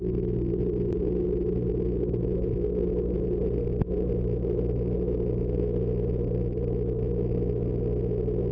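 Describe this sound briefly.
Steady low mechanical hum of a reef aquarium's pumps and circulating water, with a few brief clicks.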